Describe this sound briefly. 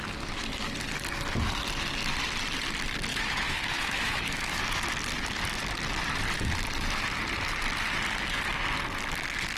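Leather gloves rubbed and brushed together close to the microphone: a steady rustling with fine crackles.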